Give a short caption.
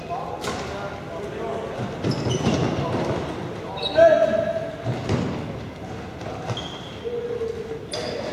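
Floorball play in an echoing sports hall: a steady run of sharp clacks and knocks from plastic sticks and the hollow plastic ball.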